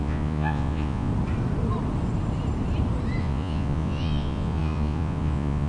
Montreal: Westmount Park (Westmount) - Westmount Park (Westmount)
equipment used: Marantz
Sitting on an bench in Westmount park facing Sherbrooke street
QC, Canada